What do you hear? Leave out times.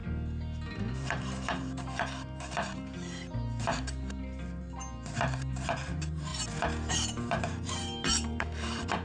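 Kitchen knife chopping on a cutting board: a few spaced strikes.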